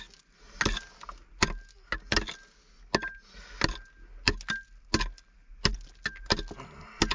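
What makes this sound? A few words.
knocking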